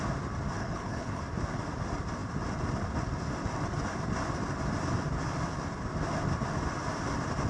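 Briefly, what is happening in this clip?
A vehicle running steadily.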